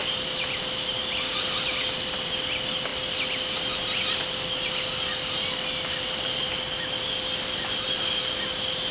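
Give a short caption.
Amazon rainforest insect chorus: a dense, steady high shrill over a steady low tone.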